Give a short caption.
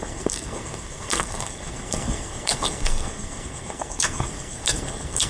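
Close-up eating sounds: a person slurping noodles.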